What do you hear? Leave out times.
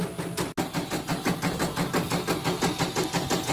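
CNY E900 embroidery machine stitching a test design, its needle going up and down in a fast, even rhythm.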